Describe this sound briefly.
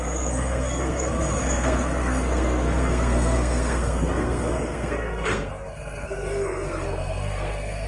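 Diesel engines of a Hitachi hydraulic excavator and a dump truck running steadily as the excavator loads soil.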